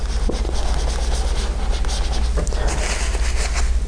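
Dry-erase marker writing on a whiteboard: a run of short, faint scratchy strokes, busiest in the second half.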